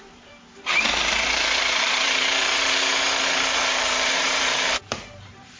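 Handheld electric meat saw running as it saws into a beef carcass. It starts abruptly about half a second in, runs steadily for about four seconds, and stops suddenly, followed by a short knock.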